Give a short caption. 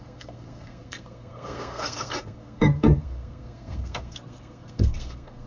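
A person slurping wide kalguksu noodles coated in black bean sauce: five long hissing slurps spread through the stretch, with quieter chewing between them.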